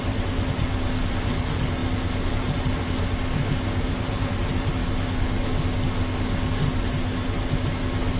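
A steady, even hum with a low tone under a hiss, unchanged throughout.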